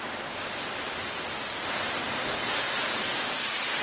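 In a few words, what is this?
ocean waves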